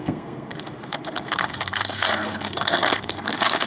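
Shiny wrapper of a Fleer Showcase hockey card pack being torn open and crinkled by hand: a dense run of crackling that starts about a second in and lasts until near the end.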